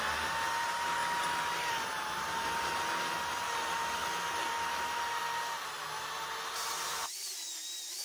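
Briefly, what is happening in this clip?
Electric hand drill boring into the old wooden handle stub lodged in a rake's metal socket, the motor whining steadily.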